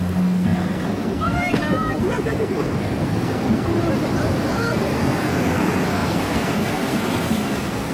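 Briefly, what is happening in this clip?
Sea surf crashing and rushing over rocks, loud and unbroken.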